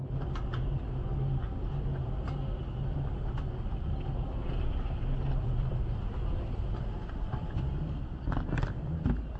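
Steady low rumble of an airport moving walkway under the hum of a large terminal hall, with a few knocks near the end.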